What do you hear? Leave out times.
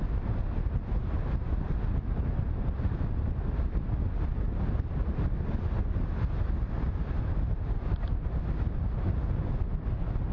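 Wind buffeting the microphone of a camera on a bicycle coasting fast downhill: a loud, steady low rumble.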